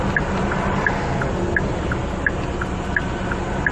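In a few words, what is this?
turn signal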